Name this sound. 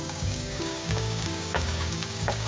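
crackling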